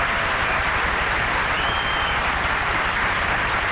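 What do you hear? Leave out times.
Studio audience applauding steadily after a comedy routine.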